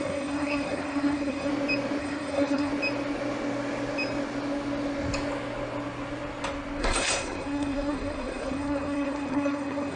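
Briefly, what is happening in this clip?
Induction forge running while it heats a steel plate.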